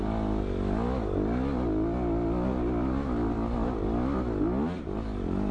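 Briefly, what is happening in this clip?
Dirt bike engine, heard from the rider's helmet camera, revving up and down again and again as the throttle is worked over a rough trail.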